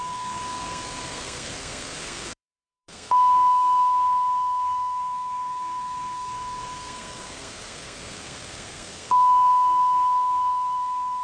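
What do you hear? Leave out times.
A sine-wave ping recorded at −80 dBFS, rendered to 16-bit and boosted 80 dB. It first sounds as a steady high beep with a buzzy edge of added overtones, the truncation distortion of the undithered render.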